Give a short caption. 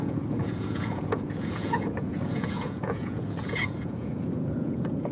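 Toy crane's winch clicking and ratcheting as its bucket is let down on the cable into a hole in the sand: irregular clicks over a steady low rumble.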